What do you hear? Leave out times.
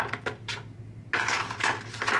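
Paper photo prints being pulled off a wall, the paper crinkling and rustling in about five short bursts.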